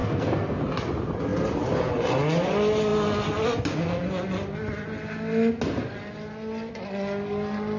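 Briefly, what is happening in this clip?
Rally car engine running hard at high revs.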